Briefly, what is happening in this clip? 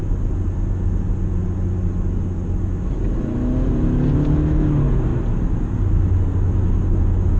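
Toyota Camry Hybrid on the move: a steady low drone of engine and road noise.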